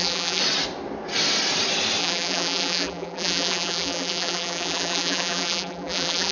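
Aerosol can of Easy-Off oven cleaner spraying onto a stainless steel stovetop in four long sprays with short pauses between them, a second coat on baked-on grease stains.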